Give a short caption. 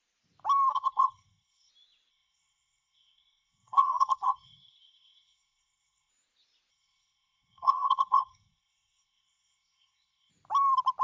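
Zebra dove (perkutut) singing.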